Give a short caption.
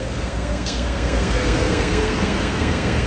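Steady low mechanical rumble.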